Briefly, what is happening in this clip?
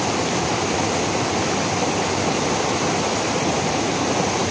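Small waterfall on a rocky mountain stream, water cascading over boulders in a steady, unbroken rush.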